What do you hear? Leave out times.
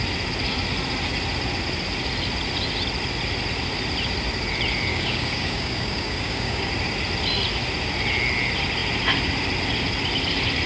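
Outdoor natural ambience by a river: a steady high-pitched insect drone with scattered bird chirps and calls throughout.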